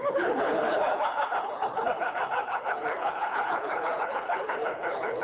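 Audience laughing, breaking out suddenly and holding loud throughout, with scattered clapping mixed in.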